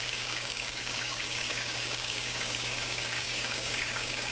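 Buttermilk-battered chicken pieces frying in hot oil in cast iron skillets: a steady, loud sizzle.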